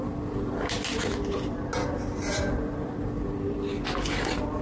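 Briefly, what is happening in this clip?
Scattered light clinks and knocks of a knife and kitchenware against an enamelled cast-iron pan as butter is cut and dropped in.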